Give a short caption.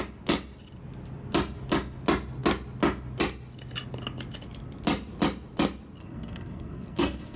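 A hammer striking a mason's chisel held against a stone block to cut it to size.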